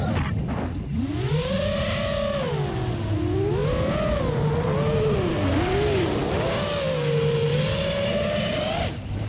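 Brushless motors and propellers of a 7-inch long-range FPV quadcopter whining in flight over wind rush, the pitch swooping up and down as the throttle changes. The pitch dips sharply just after the start and again near the end, then climbs back.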